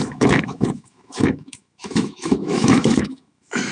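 Cardboard and plastic packaging of a sealed trading-card case being torn open: a run of short, irregular rips and rustles with brief pauses between them.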